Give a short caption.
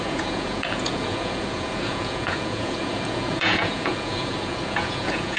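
A handful of sharp, scattered clinks and knocks over a steady background hum.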